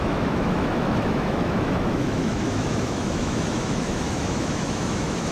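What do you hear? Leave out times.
Whitewater rapids rushing and churning loudly, heard close at water level.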